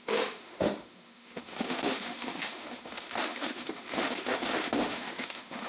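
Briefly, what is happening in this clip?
A cardboard parcel being opened by hand: packing tape is pulled and torn off the box and the cardboard is handled.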